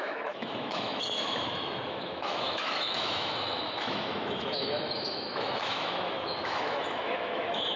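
Badminton rally on a wooden indoor court: several sharp racket hits on the shuttlecock about a second or two apart, with short high squeaks of players' shoes, over background voices echoing in a large hall.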